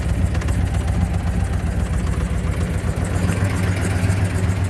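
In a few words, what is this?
car engine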